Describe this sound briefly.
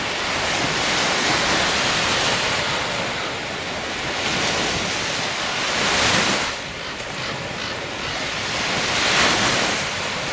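Small Baltic Sea waves breaking and washing up a sandy beach.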